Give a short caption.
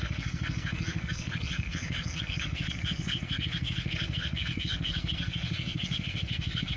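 Chorus of many frogs calling together from flooded rice paddies, which the recordist takes to be mostly black-spotted pond frogs, perhaps with other species.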